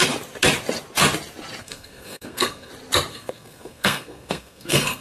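Noodle-eating noises: about seven short, sharp, irregularly spaced clicks and smacks from forks on a ceramic plate and a plastic bowl and from mouths slurping spicy instant noodles.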